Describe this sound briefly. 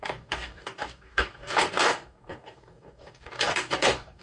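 Plastic projector housing being fitted back together.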